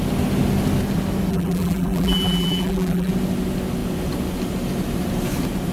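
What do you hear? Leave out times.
Scania OmniCity N230UD double-decker bus's five-cylinder diesel engine and drivetrain running under way, heard from inside the lower deck.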